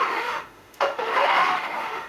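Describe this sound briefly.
A steel spoon stirring a watery tomato mixture in an aluminium pot.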